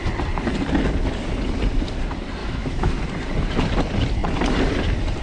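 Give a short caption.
Foes Mixer mountain bike descending a rocky dirt trail: a steady clatter of many small knocks and rattles as the tyres, chain and frame hit rocks and bumps, over a continuous low rumble.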